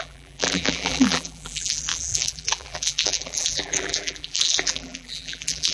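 Stiff plastic blister packaging crinkling and crackling in irregular clicks as small figures are pushed out of it by hand, close to the microphone.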